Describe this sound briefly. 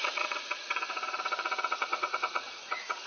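Forest ambience: a steady high insect drone.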